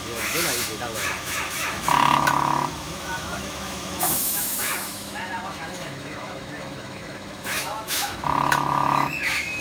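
Small automatic sachet packing machine running, its mechanism clicking, with two short steady buzzing tones about six seconds apart and a brief hiss between them.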